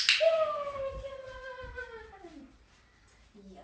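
A dog gives a sharp yelp, then one long howling whine that falls in pitch over about two and a half seconds.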